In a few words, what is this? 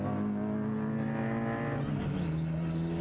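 race car engine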